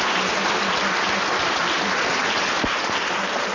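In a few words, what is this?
audience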